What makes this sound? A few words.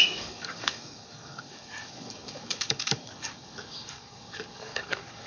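handling noise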